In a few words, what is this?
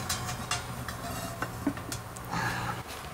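bucket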